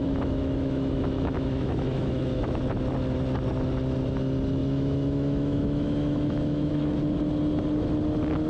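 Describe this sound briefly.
Yamaha Raptor quad's transplanted R1 1000cc inline-four engine running steadily under way.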